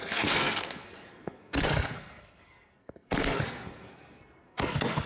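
Consumer aerial fireworks bursting overhead: four loud bangs about a second and a half apart, each fading away over a second or so, with a few smaller sharp pops between them.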